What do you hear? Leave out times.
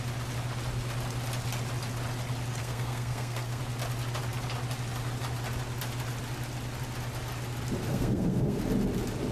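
Rain pouring steadily.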